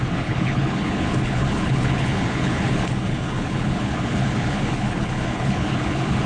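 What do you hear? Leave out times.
Tempura frying in a deep fryer: steady oil sizzle over a low hum.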